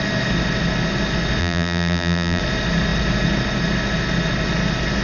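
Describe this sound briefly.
Steady turbine and rotor noise of a news helicopter heard from on board.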